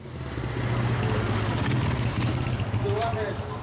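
A small motorcycle engine running as the bike rides past close by. It rises quickly just after the start, is loudest midway, and eases off toward the end as it moves away.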